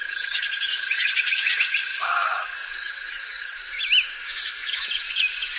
Unnamed Road, Colomieu, France - printemps dans le Bugey, coucher du jour
Dans le décors du film "l'enfant des marais"
Tascam DAP-1 Micro Télingua, Samplitude 5.1